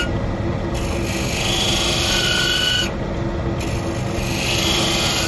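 D-Way beading tool plunge-cutting beads into wood spinning on a Robust lathe. It makes a scraping hiss in strokes that each swell and then stop abruptly: the tail of one at the start, a two-second cut, then a one-second cut near the end. The lathe's motor hum runs steadily underneath.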